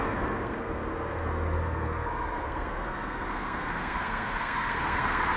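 Outdoor rushing noise with a low rumble, steady and without distinct events, swelling slightly near the end.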